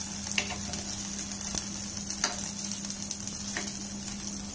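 Sabudana vadas sizzling in a little oil in an uncovered appe pan, a steady frying hiss, with a few light clicks of a metal spoon turning them in their cups.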